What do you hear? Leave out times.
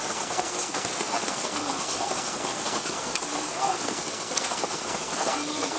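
Steady hiss of rain falling in the background, with a few faint, short pitched sounds over it.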